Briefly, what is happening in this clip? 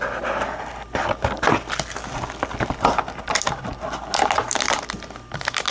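Plastic wrap and a foil card-pack wrapper being torn open and crumpled by hand, in three bursts of crinkling.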